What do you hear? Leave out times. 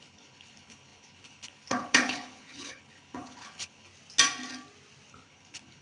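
Metal ladle knocking and scraping against an aluminium pot several times.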